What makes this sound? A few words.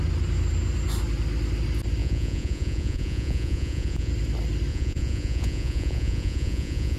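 vehicle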